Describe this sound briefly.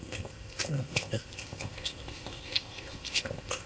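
Yorkshire terrier chewing a dog treat: faint, irregular crunches and gnawing clicks.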